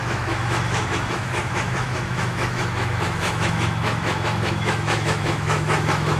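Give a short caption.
Jeddo Coal No. 85, a saddle-tank steam locomotive, chuffing rhythmically as it approaches, growing steadily louder.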